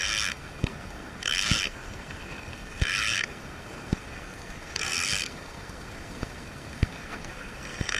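Small waves slapping and splashing against a small boat's hull: about seven short splashes at irregular intervals of one to three seconds, with faint knocks in between.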